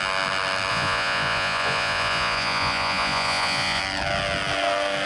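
Model airplane's propeller motor running with a steady buzzing whine. It grows louder and shifts in pitch about four seconds in as it is throttled up for a hand launch.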